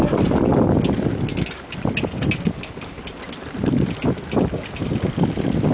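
Loose wooden planks of a footbridge knocking and clattering irregularly under bicycle tyres, with wind noise on the microphone in the first second or so.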